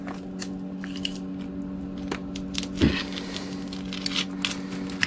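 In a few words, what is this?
roller chain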